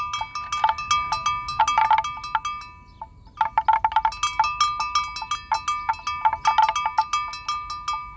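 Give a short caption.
Neck bell on a grazing water buffalo clanking irregularly as the animal moves its head, each stroke ringing briefly.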